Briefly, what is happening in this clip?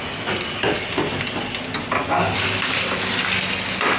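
Pigeon breast sizzling in a frying pan, with repeated clinks and scrapes of a metal spoon against the pans.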